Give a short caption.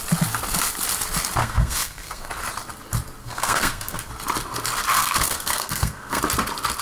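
Trading-card pack wrappers crinkling and tearing as a box of card packs is opened and a pack is ripped open, with irregular rustles and scrapes of handling.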